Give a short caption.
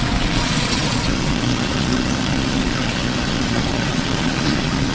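Steady low hum and running, trickling water from live seafood tanks' pumps and aeration, under indistinct voices.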